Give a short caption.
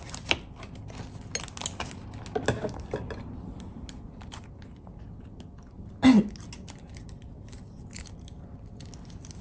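Plastic food packaging crinkling and tearing in irregular bursts, mixed with small clicks and knocks of handling at a kitchen counter.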